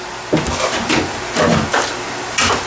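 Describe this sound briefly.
Handling of a ski waxing iron and wax bar: a few scattered short rubs and knocks.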